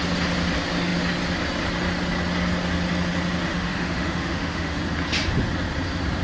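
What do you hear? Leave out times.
Volvo FMX 460's 13-litre six-cylinder diesel idling steadily with a low hum.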